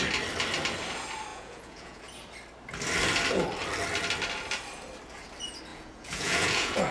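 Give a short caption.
Repetitions of a lat pulldown on a chain-driven machine.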